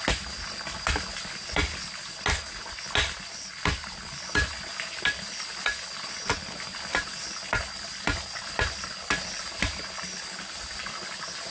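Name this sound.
chopping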